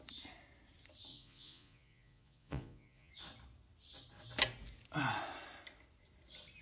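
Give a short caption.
Small metal scrapes and clicks of a hand tool working at the steel key in the PTO shaft of a 1986 Troy-Bilt Horse tiller.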